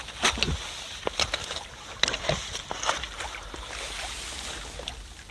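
Footsteps with scattered crunches and knocks on stony ground, then water sloshing and splashing near the end.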